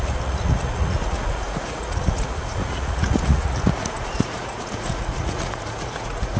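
Hoofbeats of a ridden reining mare jogging on the soft dirt of an arena: a run of dull, uneven thuds.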